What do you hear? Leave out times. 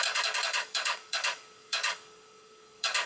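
Wheel-of-fortune app on a tablet ticking as its spinning wheel passes each peg.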